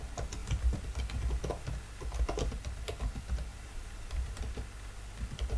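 Computer keyboard typing: a faint, irregular run of keystrokes.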